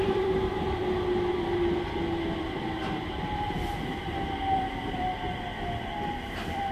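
Inside the cabin of a JR 701 series electric train running: the whine of its MT65 traction motors over a steady rumble of wheels on rail. The whine falls slowly in pitch as the train loses speed.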